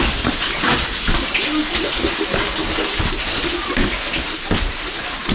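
Footsteps on stone paving and steps: a handful of irregular knocks and scuffs over a low background hum.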